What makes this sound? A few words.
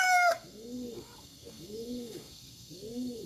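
pigeon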